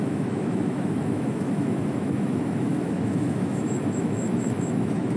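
Steady rush of a flowing river, an even low noise with no breaks.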